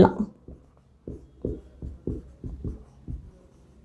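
Marker pen writing on a whiteboard: a string of short, faint strokes as an equation is written out.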